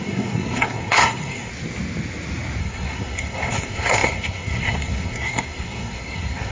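Old scrap wooden boards knocking and clattering against each other as they are handled and pulled from a pile, a handful of separate knocks, the loudest about half a second in.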